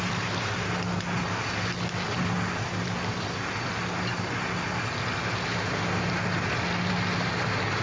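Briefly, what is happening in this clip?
Outdoor background noise with a steady low engine-like hum.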